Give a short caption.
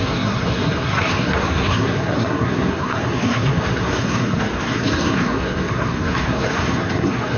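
Water trickling in a shallow irrigation channel.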